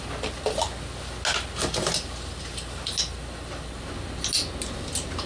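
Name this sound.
plastic bottle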